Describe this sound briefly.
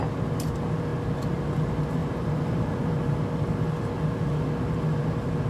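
Water at a rolling boil in a stainless steel pot on a gas stove, a steady hiss with a constant hum beneath it.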